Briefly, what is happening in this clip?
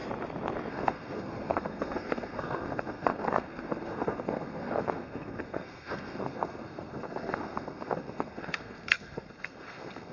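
Electric mountain bike ridden along a rough dirt forest trail: wind buffeting the microphone over tyre noise and the clatter of the bike over bumps.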